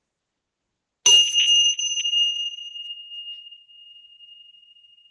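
A small metal chime struck sharply a little under one and a half seconds in, with a few quick strikes close together, then a single clear high tone ringing on and slowly fading away.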